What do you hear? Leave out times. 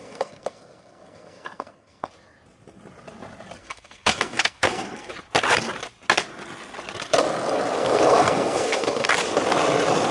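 Skateboard wheels rolling hard over concrete and asphalt, with occasional sharp clicks.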